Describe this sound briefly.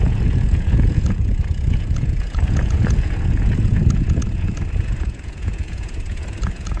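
Mountain bike riding down a dirt trail: wind rumbling over the microphone along with the tyres on the ground, with small clicks and rattles throughout.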